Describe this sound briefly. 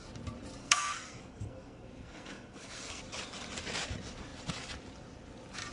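Wiping and scrubbing the inside of a 2008 MacBook's aluminium bottom case with rubbing alcohol: a series of rubbing strokes.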